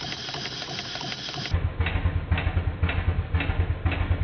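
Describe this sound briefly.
Model Stuart vertical steam engine running in steam, a steady hiss with fast light mechanical ticking.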